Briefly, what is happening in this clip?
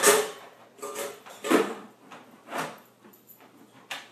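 Puppy knocking a cup around inside a wire dog crate: a series of separate clatters and rattles.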